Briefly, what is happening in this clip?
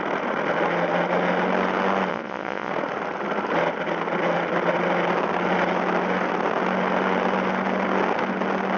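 Yamaha Fazer YS250's single-cylinder four-stroke engine under way, heard from the rider's seat over wind rush.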